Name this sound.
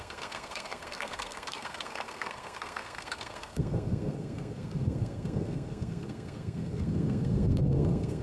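thunderstorm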